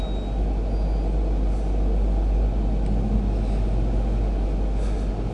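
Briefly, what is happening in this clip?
Steady low rumble of a Jeep Grand Cherokee Overland crawling slowly along a dirt trail in four-low, heard from inside its cabin.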